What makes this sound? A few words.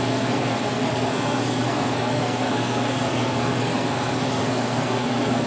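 room hum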